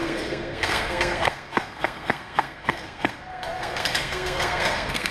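Airsoft guns firing in an enclosed bunker: a run of sharp single shots about four a second in the middle, then a quicker clatter of shots near the end.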